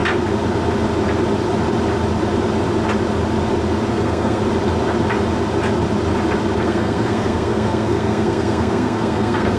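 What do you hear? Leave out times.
Hoover Link X Care HLX C10DRGR condenser tumble dryer running mid-cycle on a load of shirts: a steady hum from the motor and turning drum, with scattered light clicks and taps as the shirts tumble.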